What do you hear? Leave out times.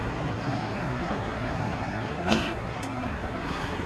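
Steady road traffic noise.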